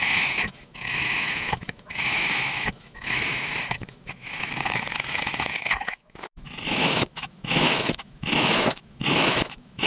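Kinetic sand being cut and scraped with a thin blade: a run of crisp, crunching strokes with short pauses between, longer in the first half and shorter and quicker in the second.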